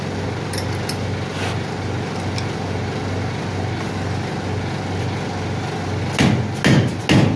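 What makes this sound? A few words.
hammer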